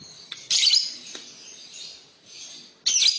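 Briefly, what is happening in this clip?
Lovebird calling.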